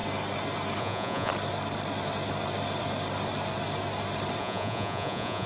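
Steady machine hum, low and unchanging, with one sharp click about one and a half seconds in.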